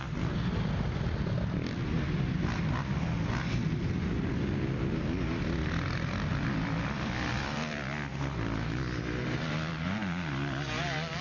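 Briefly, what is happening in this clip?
Motocross dirt bike engines revving hard on the track, the pitch rising and falling again and again as the riders work the throttle.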